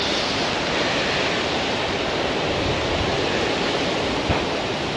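Steady wind hiss of a breeze across open water, with one faint click about four and a half seconds in.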